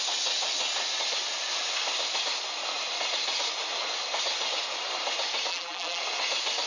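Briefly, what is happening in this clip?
Freight train of flat wagons loaded with long steel rails rolling past close by, hauled and banked by EF210 electric locomotives.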